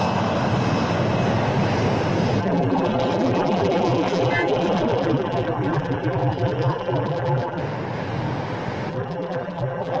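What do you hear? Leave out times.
Airbus A320's twin turbofan engines at takeoff thrust as the airliner rolls down the runway.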